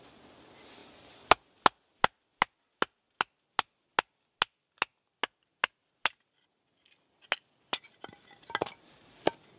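Batoning firewood: a wooden baton knocking a knife down through a stick stood on a log chopping block. A steady run of sharp wooden knocks, about two and a half a second, then a short pause and a few uneven knocks near the end.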